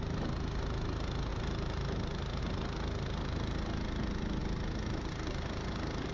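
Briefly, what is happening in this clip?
Anbull 7.5 hp 223cc single-cylinder four-stroke engine driving a Mudskipper long-tail surface-drive mud motor, running steadily under load as it pushes the jon boat along during break-in.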